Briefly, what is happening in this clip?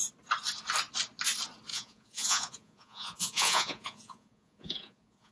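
Small metal parts rattling and clicking in a plastic cup as fingers sift through them: many short, irregular clicks and scrapes.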